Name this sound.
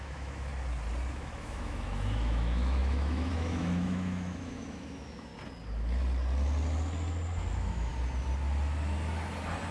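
truck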